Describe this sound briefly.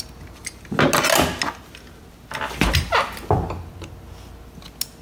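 Metal clinks and scrapes of a screwdriver working on the small steel parts of a 1975 Ski-Doo Olympic brake assembly. The sounds come in two short bursts.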